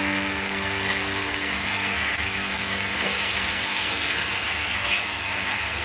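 Marinated chicken leg pieces and onion sizzling steadily as they fry in a pan.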